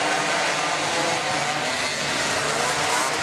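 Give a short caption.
Several small 90cc CVT racing quads' engines buzzing and revving, their pitches rising and falling as they round the track, echoing in a large hall.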